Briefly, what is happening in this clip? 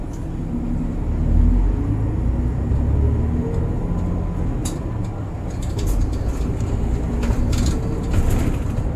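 City bus driving, heard from inside near the front: a steady engine and road rumble, with the engine note climbing several times as the bus accelerates, and scattered clicks and rattles from the bus body.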